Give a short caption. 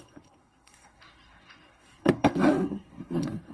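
A metal alligator clip clicks onto a battery terminal.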